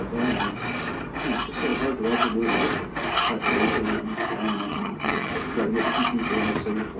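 Steel hand file rasping across the edge of a steel knife blade in repeated back-and-forth strokes, filing the blade to shape.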